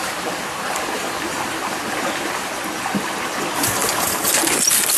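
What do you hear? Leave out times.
Outdoor ambience of a steady wash of stream water with a bird calling briefly a few times.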